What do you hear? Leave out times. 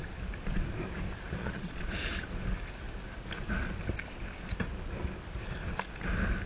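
Kayak paddling on a river.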